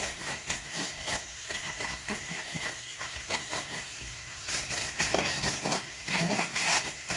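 Electric fish scaler running and scraping scales off a fish in quick repeated strokes, busier from about halfway through.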